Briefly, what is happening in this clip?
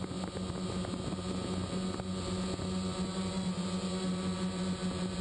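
DJI Phantom quadcopter's motors and propellers humming steadily, picked up by the GoPro on board.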